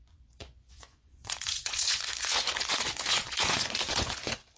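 Foil wrapper of a hockey card pack crinkling and tearing as it is opened and handled, a dense crackle starting about one and a half seconds in and lasting about three seconds, with a few faint ticks before and after.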